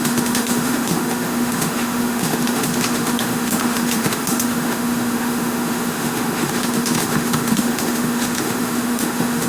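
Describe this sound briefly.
Typing on a keyboard: a quick, irregular run of faint key clicks, over a steady low hum.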